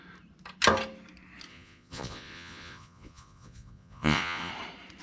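Wrench work on the belt tensioner bolts: three separate sharp knocks and clinks of the tool on metal, about a second in, two seconds in and near four seconds in, over a faint steady hum.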